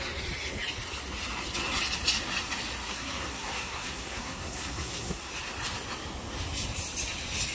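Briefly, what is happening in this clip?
Low steady rumble of wind buffeting a phone's microphone, with faint voices in the distance.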